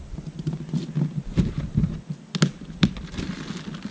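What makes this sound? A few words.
garden hose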